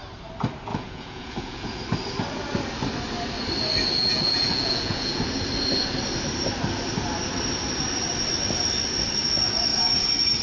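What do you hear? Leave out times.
EN57 electric multiple unit running slowly into a station.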